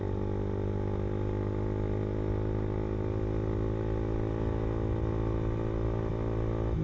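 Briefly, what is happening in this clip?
Suzuki Satria F150 fuel-injected single-cylinder engine running through an aftermarket racing exhaust while riding at low speed. Its pitch climbs slowly as the bike gathers speed.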